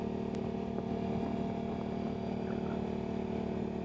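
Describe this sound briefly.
Snorkelled ATV engine running steadily at cruising speed, heard close up from the riding quad itself, with little change in pitch.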